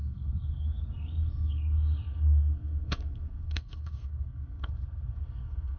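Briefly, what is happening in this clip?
Wire stripper clamping and stripping insulation off a thin wire.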